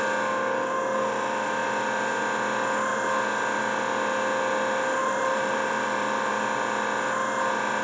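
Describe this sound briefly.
TOS BPH20 surface grinder running under power, its grinding-wheel spindle motor and hydraulic unit making a steady hum with several fixed tones.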